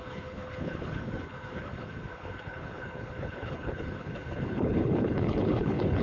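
Heavy-duty 12/24-volt WindyNation electric linear actuator of a dual-axis solar tracker running under manual push-button control, giving a steady motor whine as it tilts the panel array. About five seconds in, loud wind buffeting on the microphone takes over.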